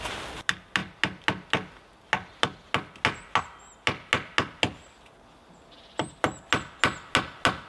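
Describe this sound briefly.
Wooden mallet knocking a round-wood rail into place against an upright post.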